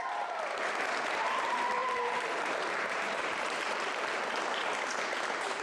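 Audience applauding steadily, with a few voices calling out over it.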